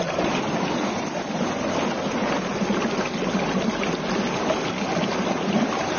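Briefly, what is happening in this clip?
Shallow river rushing over rocks: a steady, even rush of white water.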